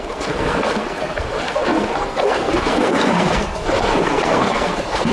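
Sea water washing against a rocky shore, with wind noise on the microphone: a steady, irregular hiss.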